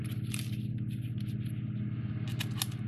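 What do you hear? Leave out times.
Sharp, irregular clicks and crackles as foam-board 3D puzzle pieces are pressed out of their sheets and their tabs pushed together. A steady low hum runs underneath.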